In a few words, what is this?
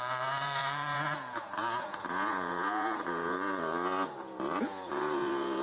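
motorcycle engine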